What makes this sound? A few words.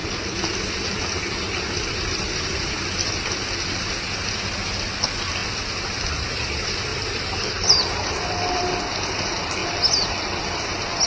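bird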